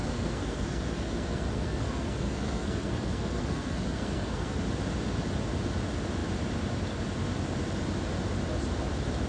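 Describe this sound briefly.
Steady hum and hiss from an Amtrak bilevel passenger train standing at the platform with its engine running.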